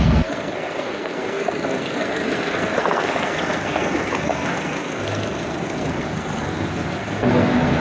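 Steady low hum of an idling engine that cuts off about half a second in, leaving quieter outdoor ambience with a few faint clicks. A low idling-engine hum comes back near the end.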